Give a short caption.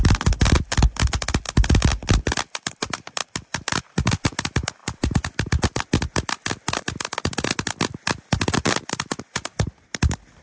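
Wrath of Hydra firework fountain burning: a steady hiss of spraying sparks.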